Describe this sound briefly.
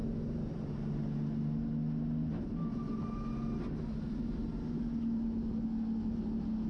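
Nissan RD28 2.8-litre straight-six diesel engine in an S13 race car, heard from inside the cabin, running hard under racing load.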